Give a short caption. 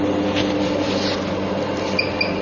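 Soprano Titanium diode laser hair removal machine beeping with each laser pulse.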